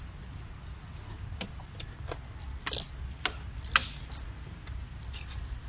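A pig-tailed macaque biting and chewing a small green pod: a few scattered sharp crunchy clicks, the two loudest about three and four seconds in.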